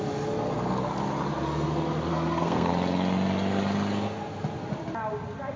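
Motorbike engine running on a busy street, its pitch slowly rising, with voices in the street noise. After about four seconds it gives way to quieter open-air background with one sharp click.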